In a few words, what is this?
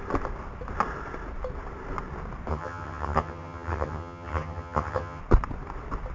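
footsteps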